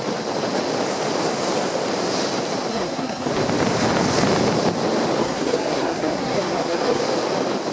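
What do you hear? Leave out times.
Rough, wind-whipped estuary water with waves breaking and splashing against a stone sea wall, under a constant rush of strong wind.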